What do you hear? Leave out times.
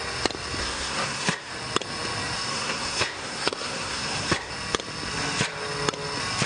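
Fastpitch softball bat hitting pitched balls again and again in batting practice.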